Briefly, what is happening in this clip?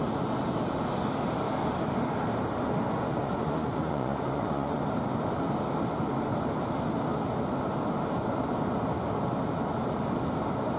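Steady road noise of a car driving, heard from inside the cabin.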